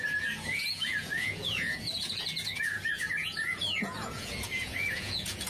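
Male white-rumped shama (murai batu) singing: a run of varied whistled phrases and slurred rising and falling notes, with a quick rapid-fire trill about two seconds in.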